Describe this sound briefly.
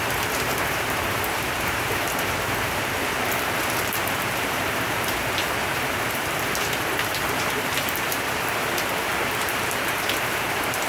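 Steady rain falling.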